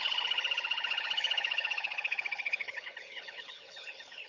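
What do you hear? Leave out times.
Little grebe giving its whinnying trill.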